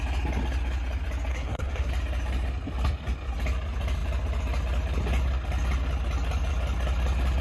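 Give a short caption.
Diesel tractor engines of a John Deere 5050 and a Sonalika 750 running hard while chained together in a pulling contest.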